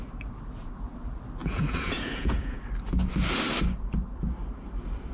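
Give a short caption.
Aerosol can of spray adhesive hissing in bursts.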